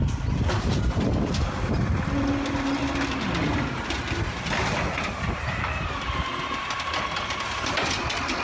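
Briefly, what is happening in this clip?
Autocar garbage truck's diesel engine running and revving up and down as its Amrep automated side-loader arm works. Sharp clanks from the arm and the plastic carts come again and again.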